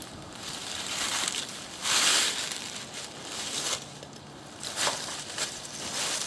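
Footsteps crunching through dry fallen leaves, several uneven crunches about a second apart.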